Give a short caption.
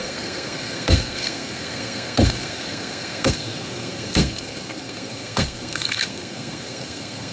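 A hand-held blade chopping into a fallen tree's trunk.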